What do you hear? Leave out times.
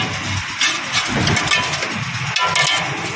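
Irregular metallic clinks and knocks of the Maruti Suzuki Eeco's metal coolant pipe assembly being handled and fitted into place under the van.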